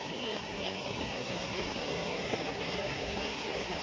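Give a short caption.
Fast-flowing floodwater rushing in a steady, loud wash, with wind gusting on the microphone.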